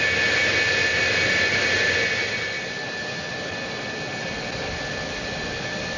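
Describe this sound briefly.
Fighter jet engines running at idle on the ramp: a steady high turbine whine over a rushing rumble.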